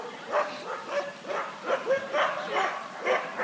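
Harnessed sled-team huskies barking and yelping over and over, a busy chorus of short calls coming about twice a second: the excited noise of sled dogs at the start of a run.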